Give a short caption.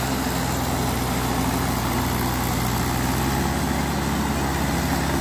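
Diesel engines of two Mahindra tractors, one a Mahindra 415 DI, running hard under load as one tractor tows the other through mud. The engine pitch steps up and down a few times.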